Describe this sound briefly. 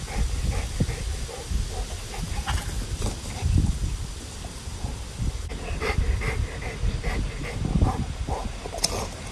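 A dog panting in quick, even breaths after chasing a ball.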